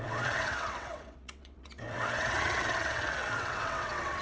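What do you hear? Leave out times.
Electric mixer beating powdered sugar into chocolate frosting.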